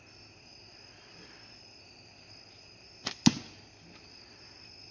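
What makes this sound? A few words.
slingshot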